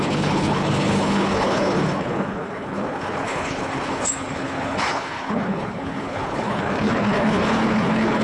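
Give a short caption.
Concrete block making machine running as it moulds blocks.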